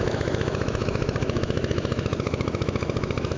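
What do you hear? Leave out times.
Small engine-driven rice thresher running steadily, its engine and threshing drum making a continuous rattling machine noise.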